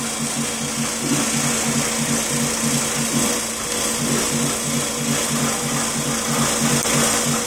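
TSK APM-90A wafer prober running while it probes a wafer: its chuck steps from die to die with an even, repeating pulsing hum several times a second. A single sharp click sounds about seven seconds in.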